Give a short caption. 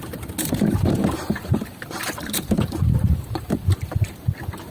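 Irregular knocks, taps and thuds in a small wooden fishing boat as a freshly landed squid and the jig line are handled.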